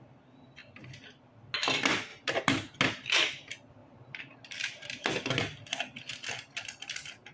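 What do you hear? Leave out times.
Large plastic Lego bricks clattering and clicking as hands rummage through a loose pile and fit bricks together. The sound comes in irregular bursts of rattling with short pauses between them.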